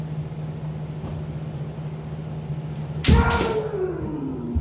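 Kendo strike about three seconds in: a sharp crack of a bamboo shinai and a stamp on the wooden floor, with a drawn-out kiai shout that falls in pitch over about a second. A second short shout begins near the end, over a steady low hum.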